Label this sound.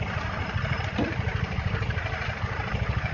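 wood lathe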